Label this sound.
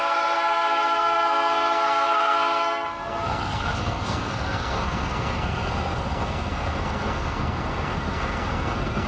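train horn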